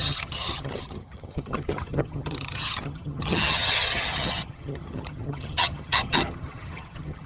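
Wind buffeting the microphone over open water, with gusts of hiss from spray and chop. A few sharp mechanical clicks from the fishing reel come about six seconds in.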